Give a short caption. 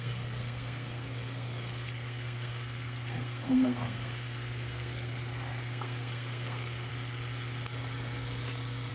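Electric motor spinning an abrasive polishing wheel while a tin-plated grater blank is held against it to smooth its surface: a steady motor hum under a grinding hiss, with a few brief clicks.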